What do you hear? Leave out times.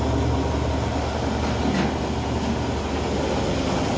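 Electric belt-driven flour mill (chakki) running steadily, its motor turning the grinder through a V-belt with a continuous grinding drone and hum.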